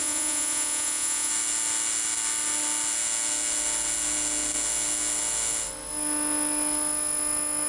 City of Brussels, Belgium - Telephone pick-up recording of Metro ride, escalator, and ticket validation machine
Listening to the Metro from Port de Namur to Arts-Loi using a very cheap telephone pick-up coil, and therefore hearing only the electromagnetic waves along this trajectory. The beeps at the end are from when I put my ticket into the ticket validating machine. Mono recording, with telephone pick up coil plugged into EDIROL R09